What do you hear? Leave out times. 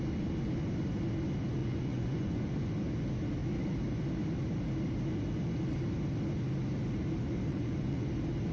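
Steady cabin noise of a Boeing 737-800 airliner in flight, heard from a window seat over the wing: the CFM56-7B engines and the airflow make a constant low rumble, with faint steady high tones above it.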